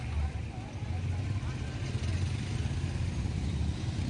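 Busy town-street ambience: a steady low rumble from a motorcycle engine passing close by, with people's voices talking in the background.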